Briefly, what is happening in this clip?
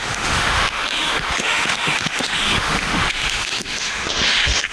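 Rain pattering on an umbrella held close to the microphone: dense, irregular ticks over a steady hiss, with a low wind rumble on the microphone.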